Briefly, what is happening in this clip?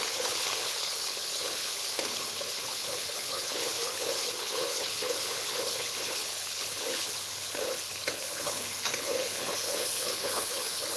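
Boneless chicken pieces sizzling in hot oil in a metal karahi.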